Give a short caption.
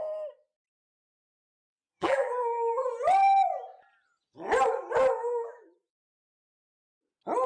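A beagle baying.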